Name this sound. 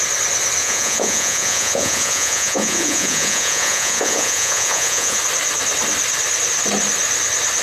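spoon clinking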